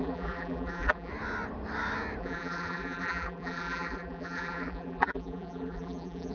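Crows cawing, a series of short caws over a steady low hum, stopping about four and a half seconds in. A sharp click follows just after.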